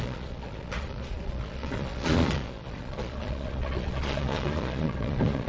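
A heavy engine running with a steady low rumble, broken by knocks and one louder clank a little over two seconds in.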